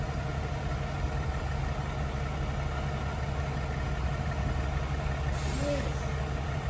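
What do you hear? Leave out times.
Diesel engines of parked fire trucks idling steadily.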